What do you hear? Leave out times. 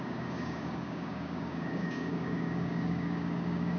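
Inside a New Flyer D40LF diesel transit bus under way: its Cummins ISL engine and Allison B400R automatic transmission drone steadily over road noise. The engine note drifts a little up and down with speed, and a faint high whine rises and falls above it.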